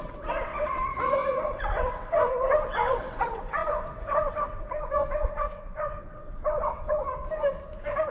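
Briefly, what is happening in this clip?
A pack of beagles baying on a rabbit's trail: several dogs' voices overlap in short, repeated cries.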